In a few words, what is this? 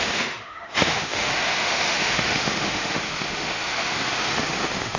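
hammer drill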